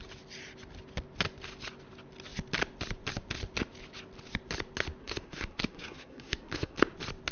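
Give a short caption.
A deck of tarot cards being shuffled by hand: a steady run of soft, quick card flicks and riffles, with a few sharper knocks now and then.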